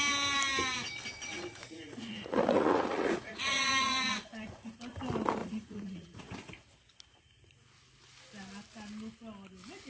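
Sheep bleating: two long, wavering bleats, one at the start and another about four seconds in. Between them comes a short, louder burst of noise.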